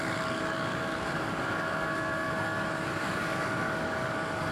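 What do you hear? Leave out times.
Triumph Daytona 675's three-cylinder engine, fitted with an Arrow exhaust, running at a steady cruise over a rush of wind noise.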